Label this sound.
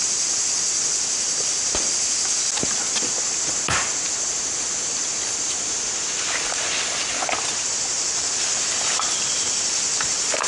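footsteps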